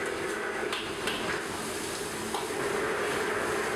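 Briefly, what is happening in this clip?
Stir-frying in a wok: a metal ladle knocking and scraping against the wok with scattered sharp clanks, over sizzling food and a steady rush of kitchen noise.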